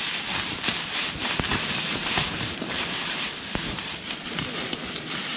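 Nylon shell of a puffy sleeping bag rustling and crinkling as it is handled and crammed into its stuff sack, with irregular crackles and a few soft thumps.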